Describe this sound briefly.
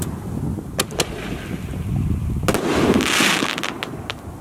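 Consumer reloadable canister shells fired from mortar tubes and bursting in the air: a string of sharp, irregularly spaced bangs over a steady low rumble.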